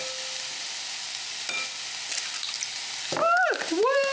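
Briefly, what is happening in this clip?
Asparagus and bok choy frying in oil in a skillet, with a steady sizzle.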